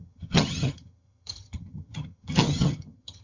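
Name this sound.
impact driver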